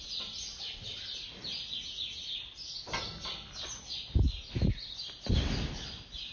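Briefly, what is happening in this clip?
A dense chorus of many small birds chirping rapidly and continuously.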